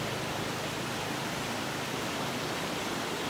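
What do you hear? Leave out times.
Steady rush of muddy floodwater pouring over a low dam, the white water churning without a break.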